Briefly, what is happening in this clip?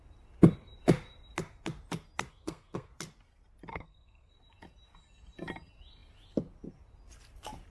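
Batoning kindling.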